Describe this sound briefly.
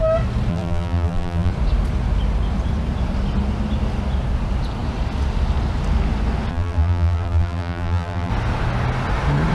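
Road traffic.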